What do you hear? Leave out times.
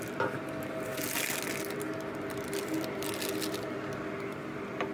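Baking paper crinkling and rustling as a proofed bread dough resting on it is handled and set onto a metal baking tray.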